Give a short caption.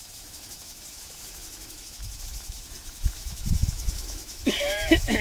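Outdoor field ambience: wind rumbling on the microphone over a faint high hiss.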